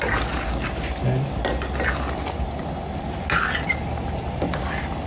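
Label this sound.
cooking pot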